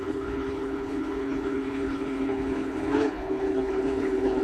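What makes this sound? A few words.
steam whistle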